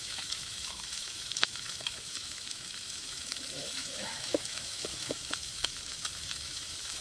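Chicken skin and bean sprouts sizzling in a frying pan over a camp stove: a steady hiss with scattered sharp pops.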